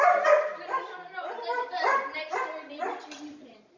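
German Shepherd barking and whining in a string of short, repeated calls.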